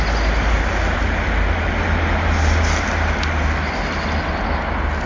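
An X72500 diesel railcar running by, a steady low rumble with broad running noise and a few faint clicks.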